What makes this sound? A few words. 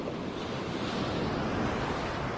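ocean surf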